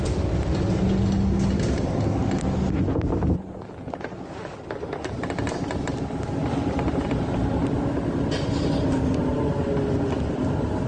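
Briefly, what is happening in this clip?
Interior sound of a moving city bus: engine and road noise with rattling and clicking of the bodywork and fittings.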